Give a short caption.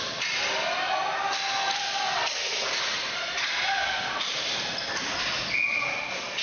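Ball hockey play on a concrete arena floor: repeated sharp knocks and thuds of sticks and the ball against the floor and boards, echoing in the large hall, with players calling out.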